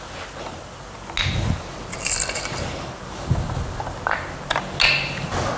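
Cut wooden pieces of a large woodblock being handled, giving sharp clicks and knocks: one about a second in and three close together near the end, the last the loudest. A brief scratchy scrape comes about two seconds in.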